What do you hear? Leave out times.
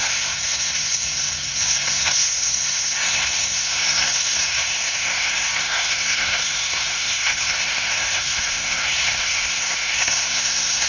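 Handheld plasma cutter burning through the nut of a bulldozer blade's cutting-edge bolt.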